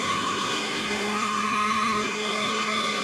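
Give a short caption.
Porsche 911 GT3 Cup race car's naturally aspirated flat-six, heard from the cockpit, pulling hard at full throttle with its pitch climbing through two quick upshifts.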